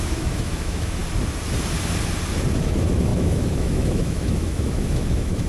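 Wind buffeting the microphone and water rushing past the hull of a moving ferry boat, a steady noisy rumble that grows a little louder about two seconds in.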